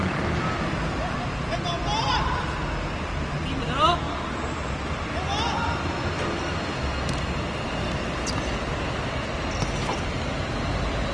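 A few short, rising shouts from footballers on the pitch, the loudest about three and a half seconds in, over a steady low background rumble of city traffic.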